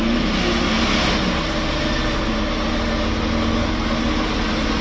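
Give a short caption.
Jeep Wrangler Rubicon stuck in a mud hole, its engine running with a steady drone.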